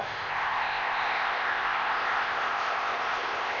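Steady noise of a large stadium crowd, an even wash of many voices that holds level after a commentator's word at the start until another commentator speaks at the end.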